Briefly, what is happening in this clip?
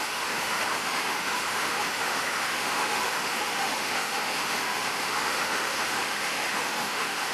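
Meat sizzling in a frying pan: a steady, even hiss.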